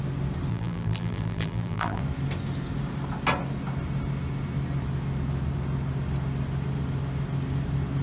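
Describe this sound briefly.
A steady low engine drone, as of an idling vehicle or machine, with a few short knocks of a steel door frame being handled against the car body.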